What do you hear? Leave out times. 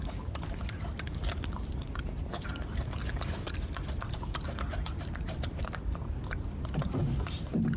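Golden snub-nosed monkeys handling food close by: scattered small clicks and rustles over a steady low rumble like wind on the microphone.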